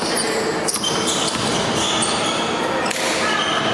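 Basketball players' sneakers squeaking in short chirps on the gym floor, with a ball bouncing now and then, echoing in a large gym.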